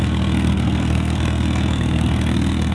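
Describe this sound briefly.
Packard Merlin V12 of a CAC Mustang idling steadily on the ground.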